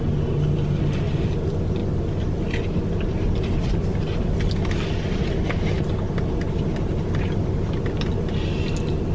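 Soft chewing of a frosted sugar cookie, with small scattered mouth clicks, over the steady low hum of a car cabin.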